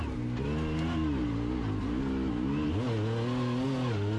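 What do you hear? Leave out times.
Yamaha YXZ1000R's three-cylinder engine heard from inside the cab, revving up and dropping back again and again as the throttle is worked on and off.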